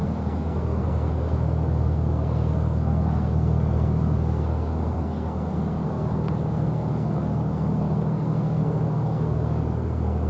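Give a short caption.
Steady low engine drone with a deep hum that thins briefly a few times, over a broad rushing background.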